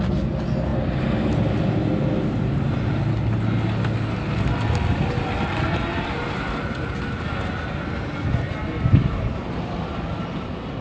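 Home-built 48 V, 750 W BLDC electric motorcycle riding off down a lane, with a faint steady whine and a sharp knock about nine seconds in.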